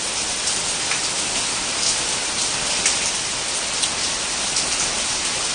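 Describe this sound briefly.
Steady rain falling.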